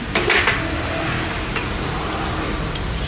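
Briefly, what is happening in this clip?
Metal ladle clinking against the side of a stainless-steel soup pot as it is worked through chicken broth.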